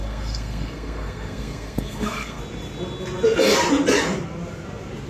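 A person coughing: a loud double burst about three seconds in, over faint room murmur.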